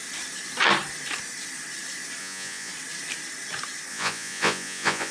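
Paper scratch-off lottery tickets being handled: one loud, brief paper rustle about half a second in, then four or five short crinkles and taps near the end.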